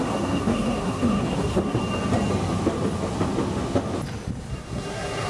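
Underground train noise: rumbling and rattling with clicks and a thin, steady wheel squeal. About four seconds in it cuts off abruptly to quieter street noise.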